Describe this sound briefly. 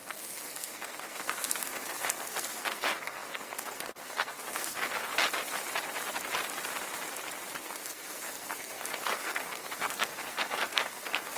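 Bicycle tyres rolling over a loose gravel road.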